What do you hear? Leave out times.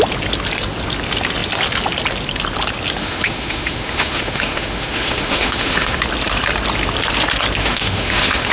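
Muddy water sloshing and splashing in irregular bursts as a man gropes with his hands through a shallow flooded ditch, feeling for fish.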